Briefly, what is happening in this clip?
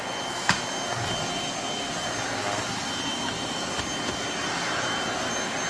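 Canister vacuum cleaner running steadily with its floor brush on a hardwood floor: an even rush of air with a faint, steady high whine.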